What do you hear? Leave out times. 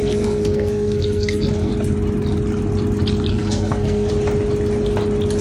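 A steady low hum with a held tone, over faint scattered clicks and crunches of a Labrador retriever puppy mouthing and chewing a raw green bean.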